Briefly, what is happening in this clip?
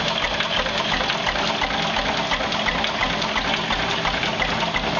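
1918 Lister P type 6 hp stationary engine running steadily with a fast, even beat.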